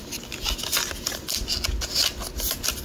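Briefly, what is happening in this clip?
Pokémon trading cards being handled, an irregular run of quick clicks and short slides as the cards are flicked through and moved about.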